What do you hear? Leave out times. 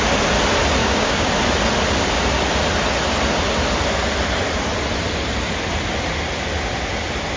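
Severe tropical cyclone wind and torrential rain lashing the building: a loud, steady rush of noise with a deep rumble underneath.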